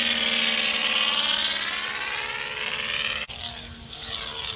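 Giant-scale radio-control aerobatic biplane's engine and propeller running steadily at high power. About three and a half seconds in the sound cuts off abruptly and a fainter engine drone carries on.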